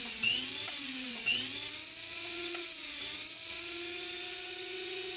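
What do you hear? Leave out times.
Bare brushed electric motor from an EUROE string trimmer, bench-tested after its carbon brushes were refitted: a high whine that spins up and coasts down in repeated short bursts.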